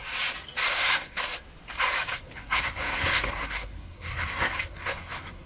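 Paper rustling and scraping in short, irregular bursts as hands fold and slide small pieces of paper into the folded pages of a book.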